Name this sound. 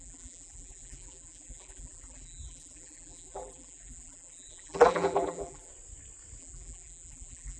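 insects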